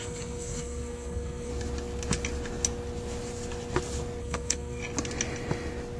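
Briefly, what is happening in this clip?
Scattered small metallic clicks and taps of carburetor parts being handled while the accelerator pump link is fitted to a Zenith 28 carburetor, with a steady faint hum beneath.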